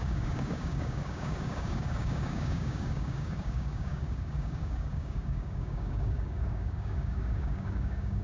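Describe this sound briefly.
Engine of a 2010 BMW 3 Series under hard acceleration on a race track, heard from inside the cabin.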